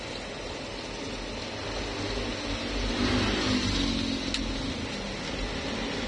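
A steady, low engine-like rumble that grows louder about two and a half seconds in, with one sharp click about four and a half seconds in.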